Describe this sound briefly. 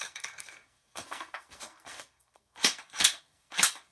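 Airsoft rifle firing single shots.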